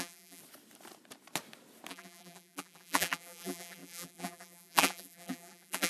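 Hands handling an unboxed Blu-ray set's packaging and contents: scattered sharp clicks and knocks with faint crinkling in between, the loudest about two and a half seconds in and again about four and a half seconds in.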